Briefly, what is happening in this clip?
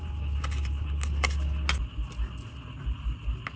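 Kitchen knife slicing chillies and shallots on a wooden cutting board.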